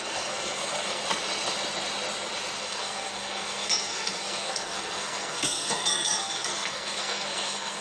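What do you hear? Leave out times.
Metal pieces clinking and ringing as they are worked at a workshop bench.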